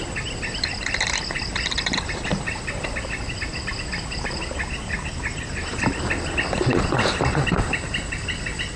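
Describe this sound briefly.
A chorus of overlapping, rapidly pulsed chirping animal calls.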